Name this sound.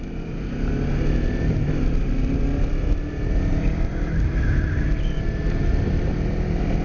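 motorcycle engine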